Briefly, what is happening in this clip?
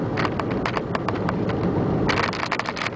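A car driving along, heard from inside the cabin: a steady engine and road rumble with dense crackling tyre noise and a few brief louder rushes of noise.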